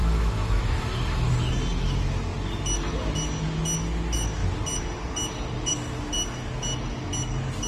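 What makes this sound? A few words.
card reader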